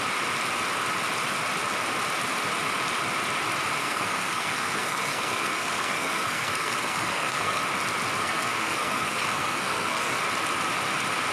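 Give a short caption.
Heavy tropical downpour: loud, steady rain falling on roofs, vehicles and pavement, an unbroken hiss with no let-up.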